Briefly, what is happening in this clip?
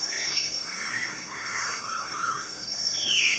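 Several songbirds chirping and calling over one another in a continuous chorus of short calls.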